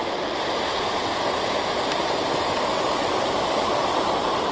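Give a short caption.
Waterfall's falling water, a loud steady rush.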